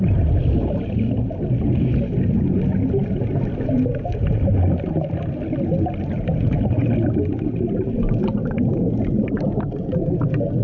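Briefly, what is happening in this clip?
Muffled underwater rushing and rumbling of water, as heard by a camera in an underwater housing.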